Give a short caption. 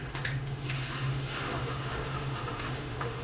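Marinated chicken drumsticks deep-frying in hot oil in a pan: a steady sizzle with scattered pops and crackles over a low hum.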